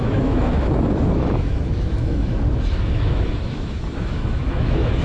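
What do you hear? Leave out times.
Wind rushing over the camera microphone and BMX tyres rolling on concrete as the bike carves around a concrete bowl.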